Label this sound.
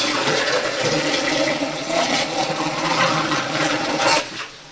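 running water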